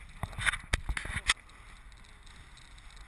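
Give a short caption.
Wind buffeting a hand-held camera's microphone in flight under a tandem paraglider.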